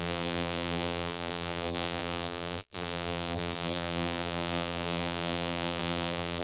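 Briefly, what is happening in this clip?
Waterfall and rapids rushing as a steady, loud wash of water noise.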